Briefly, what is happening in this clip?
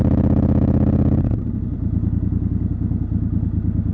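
Triumph Scrambler's parallel-twin engine running under way.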